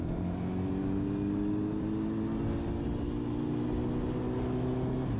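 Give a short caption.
A vehicle engine accelerating.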